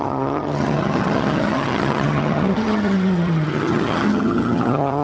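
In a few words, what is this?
car engine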